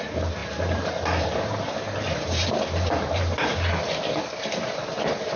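A spatula stirring chunks of pork in a thick sauce in a nonstick electric cooking pot, working in freshly added brown sugar, with irregular scrapes and light taps against the pot.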